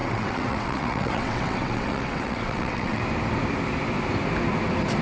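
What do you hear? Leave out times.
Steady distant rumble of far-off military helicopters blended with city background noise.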